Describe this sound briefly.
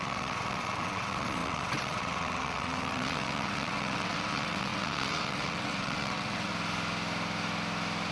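Engine of a burial vault handler running steadily.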